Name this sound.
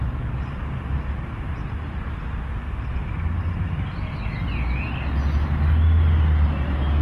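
road traffic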